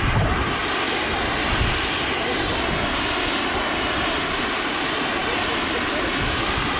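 Steady wind noise buffeting the microphone on an open mountain slope, a low rumble under a constant hiss.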